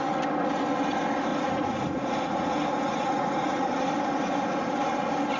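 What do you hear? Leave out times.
Sportfishing boat's engine droning steadily under a high, hissing whir from a big conventional reel as a yellowfin tuna is fought on the rod.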